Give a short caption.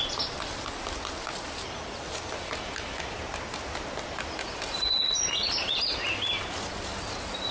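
Grey-headed woodpecker pecking at a tree trunk while excavating its nest hole, making irregular light taps. Short bursts of high chirping bird calls come several times.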